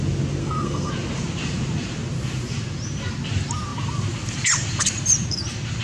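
Outdoor ambience of faint bird chirps over steady low background noise, with two or three sharp, high squeaks or clicks a little past the middle.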